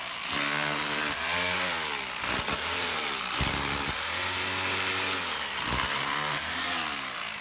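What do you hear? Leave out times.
Electric demolition hammer chiselling through asphalt and packed rubble. It starts abruptly and runs loud and continuously, its pitch rising and falling over and over as it bears down.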